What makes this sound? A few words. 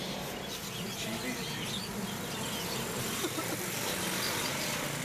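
engine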